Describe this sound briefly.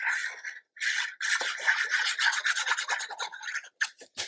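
Paper being handled and rubbed down by hand: irregular rustling and rubbing strokes as patterned paper panels are glued onto black cardstock.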